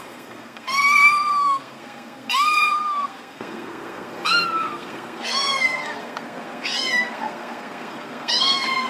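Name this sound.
cat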